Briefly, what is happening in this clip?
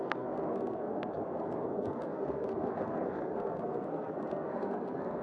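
Bicycle riding through rain on a wet road: a steady hiss of tyres on the wet pavement mixed with rain and wind on the bike-mounted camera.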